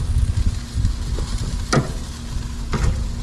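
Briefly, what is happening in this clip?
Chicken leg quarters sizzling directly over hot charcoal on a grill, a steady frying hiss with scattered sharp pops and clicks.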